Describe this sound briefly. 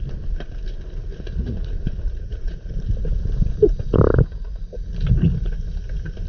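Underwater sound from a freediver's camera: a steady low rumble of water moving against the housing, with scattered clicks and knocks.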